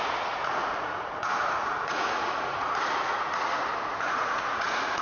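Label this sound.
racket hits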